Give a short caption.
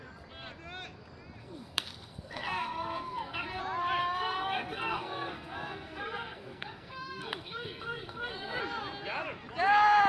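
Spectators shouting on and off.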